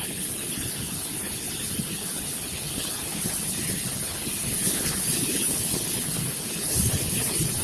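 Fire burning through a timber-framed tyre repair shop: a steady hiss of flames, with no pitched tone.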